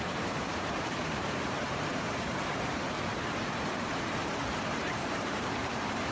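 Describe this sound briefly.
Steady, even rushing noise with no separate events and no change in level.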